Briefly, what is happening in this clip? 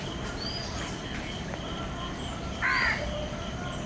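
A bird calling.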